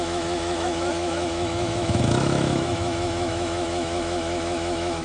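Motorcycle engine held at high, steady revs while its rear tyre spins in a burnout, with a louder surge a little over two seconds in.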